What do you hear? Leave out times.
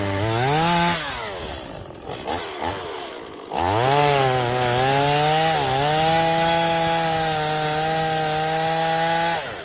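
Stihl two-stroke chainsaw at full throttle in a cut.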